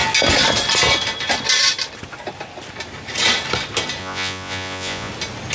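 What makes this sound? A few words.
scraping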